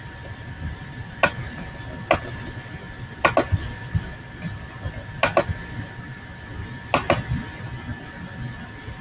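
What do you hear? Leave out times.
Computer mouse clicking: a few single clicks.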